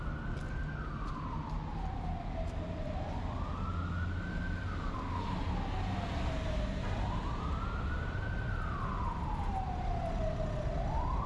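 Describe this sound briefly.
Emergency vehicle siren wailing.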